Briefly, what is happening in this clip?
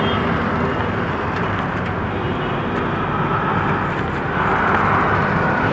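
Busy city road traffic running steadily, with vehicle horns honking several times.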